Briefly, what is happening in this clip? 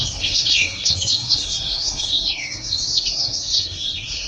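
Caged white-eye singing: fast, high twittering phrases in several long bursts with short, quieter pauses between them.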